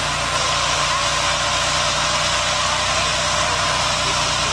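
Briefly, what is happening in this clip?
An old full-size SUV doing a burnout in place: the engine is held at high revs while the rear tyres spin on the asphalt, one steady, unbroken noise at a constant level.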